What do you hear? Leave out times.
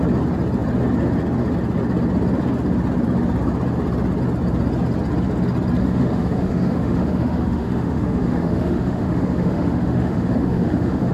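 Troy-Bilt Bronco riding lawn mower running steadily with its engine and cutting deck going while shredding light leaves; the engine note holds even throughout.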